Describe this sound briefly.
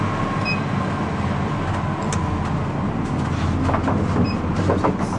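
Steady low hum inside a geared traction elevator car.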